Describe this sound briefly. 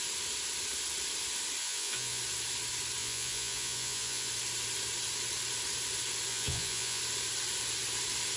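Sliced onions and carrots sizzling steadily as they sauté in a stainless steel stock pot, with a few sharp clicks.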